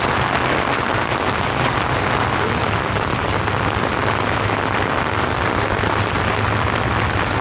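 Steady rain falling: an even hiss dotted with many small drop ticks.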